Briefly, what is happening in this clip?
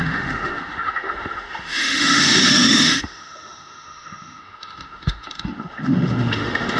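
Scuba diver breathing through a regulator underwater: a short, sharp hiss with each inhale.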